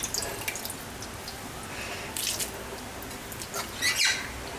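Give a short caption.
Water dripping and splattering as handfuls of washed clam meat are squeezed out by hand and dropped into an empty clay pot. It comes as a few short wet patters.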